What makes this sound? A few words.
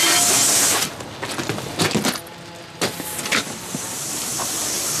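hose spray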